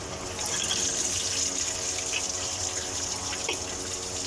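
Engine coolant running steadily out of the disconnected thermostat hose, a hiss of running liquid with a few small clicks. This is the cooling system draining during a thermostat change.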